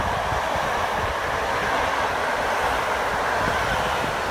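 Passenger coaches of a TLK night train rolling past a station platform. There is a steady rushing rumble from the wheels on the rails, with irregular knocks over the rail joints.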